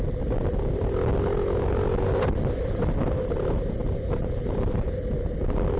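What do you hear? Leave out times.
Motorcycle riding on a wet road: heavy wind rumble on the bike-mounted camera's microphone, with the motorcycle's engine running steadily underneath, its pitch wavering a little.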